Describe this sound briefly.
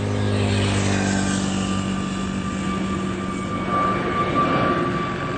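Airbus A320neo's two CFM LEAP-1A turbofan engines at takeoff power as the jet climbs out and passes overhead. A building rumble with a high fan whine that slides down in pitch as it goes by.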